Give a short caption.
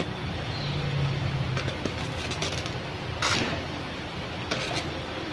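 Electric arc welding at a concrete pile-press rig: irregular clicks and crackles over a low steady machine hum.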